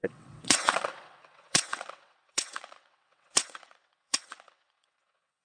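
A Walther PPQ 9mm pistol fitted with an Osprey-9 suppressor fires five shots at roughly one a second, the gaps getting slightly shorter. It is firing supersonic 115-grain ammunition, not subsonic loads. Just before the first shot there is a single sharp clack of the slide being worked.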